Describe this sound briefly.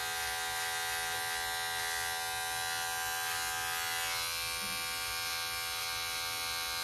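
Electric hair clippers running with a steady buzz as they cut short hair on the side of the head and the nape.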